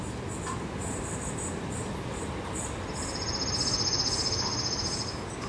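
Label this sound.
outdoor ambience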